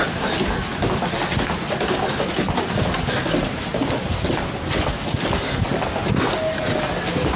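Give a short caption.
Footsteps of several people walking briskly on a hard, polished hallway floor, irregular and overlapping.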